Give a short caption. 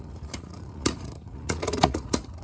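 LEGO-built beyblades spinning and clashing in a plastic bowl stadium: irregular sharp clacks as they hit each other and the bowl.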